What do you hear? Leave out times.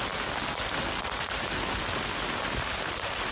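Steady rain falling, with scattered sharp ticks of single drops.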